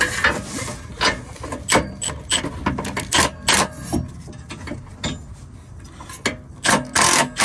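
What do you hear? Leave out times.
Irregular metallic clicks and knocks of socket tools working the tow-hitch bolts under a car.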